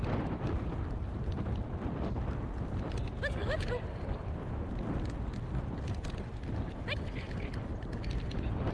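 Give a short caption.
Wind buffeting the microphone of a bike-mounted camera as the bicycle rolls fast along a dirt trail, a loud steady rushing.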